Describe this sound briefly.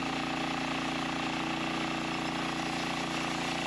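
Small gasoline engine of a Norwood LumberMate portable bandsaw sawmill running steadily.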